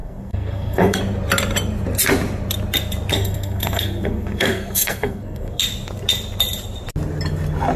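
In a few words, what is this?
beer bottle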